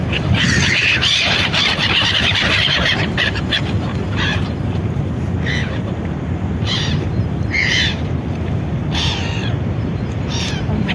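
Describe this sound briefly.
Flock of black-headed gulls calling with harsh squawks.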